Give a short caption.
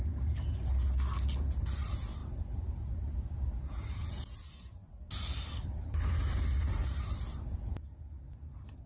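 A small sheet of origami paper being folded by hand: paper rustling and scraping under the fingers.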